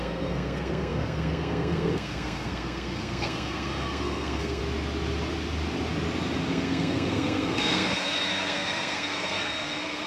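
Street traffic in the rain: a steady engine rumble, with a hiss that grows louder about seven and a half seconds in.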